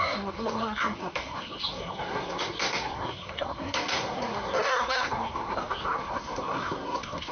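A flock of Filipino native chickens clucking while they feed, with a few sharp clicks and a louder call about five seconds in.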